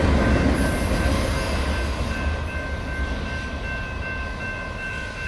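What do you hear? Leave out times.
Freight train of autorack cars rolling past and fading away as the last car clears the crossing. Under it, a grade-crossing warning bell rings in a steady repeating pattern, standing out more as the train noise dies down.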